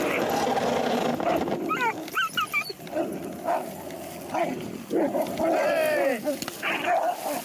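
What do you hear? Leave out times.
Greenland sled dogs fighting in a tangle of harness lines: a dense mix of barks and rough vocalising.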